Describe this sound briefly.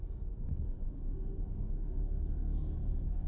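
Vehicle engine running at low speed while driving over a rough farm track, heard from inside the cab, with a few sharp knocks and rattles now and then.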